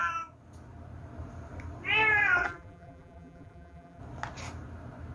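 A cat meowing twice: a short call falling in pitch right at the start, then a louder, longer call about one and a half seconds in that rises and falls. A few faint clicks follow.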